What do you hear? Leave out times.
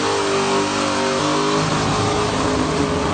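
Ford SN95 Mustang's engine held at high revs through a burnout, its pitch wavering up and down, over the steady rasp of the rear tyres spinning on tarmac.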